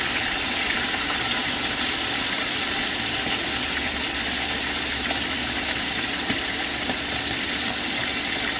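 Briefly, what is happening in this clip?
Chicken breast pieces shallow-frying in hot oil in a nonstick pan, a steady sizzle.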